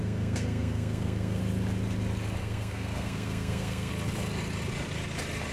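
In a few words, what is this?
car engine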